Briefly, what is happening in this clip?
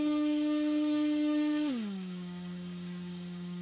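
RTF 2206-2150kv brushless motor spinning a 6x4.5 propeller on a thrust stand, driven by a LittleBee 20A ESC.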